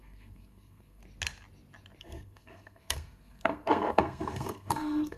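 Scissors snipping and toy packaging being handled: a single click early, then a busier stretch of cutting, rubbing and rustling in the second half.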